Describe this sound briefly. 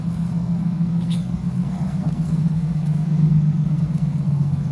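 Steady low engine hum of motor traffic, with a few faint high peeps.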